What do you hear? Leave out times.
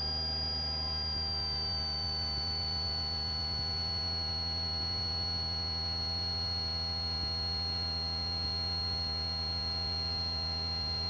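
Steady electrical whine and hum on the cockpit intercom audio: several thin tones at once over a low hum.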